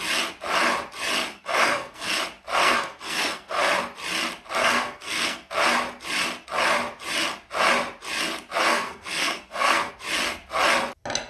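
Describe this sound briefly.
A spokeshave blade held in a honing guide and rubbed back and forth on a diamond sharpening plate.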